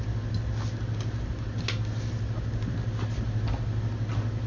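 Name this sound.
rotary cutter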